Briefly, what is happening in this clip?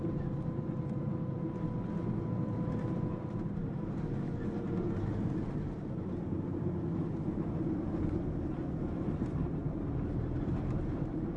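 Mitsubishi Fuso PA-MK25FJ city bus running along, with its diesel engine and drivetrain giving a steady low drone.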